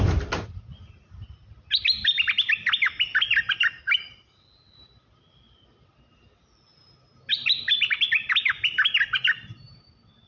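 Caged decoy bulbul singing its lure call: two bursts of rapid short falling notes, each about two seconds long and about five seconds apart, with a few faint single notes between them.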